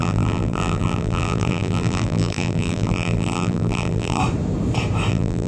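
French bulldog panting with its tongue out: quick, regular breaths, about three a second.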